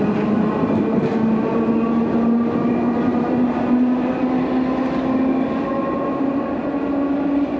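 Sprague-Thomson metro train pulling away and accelerating: its traction motors whine with a pitch that rises slowly over the running noise of wheels on rails. The sound cuts off abruptly near the end.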